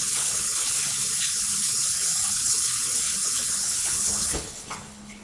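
Kitchen sink faucet running in a steady hiss of water while hands are washed under it, shut off suddenly about four and a half seconds in.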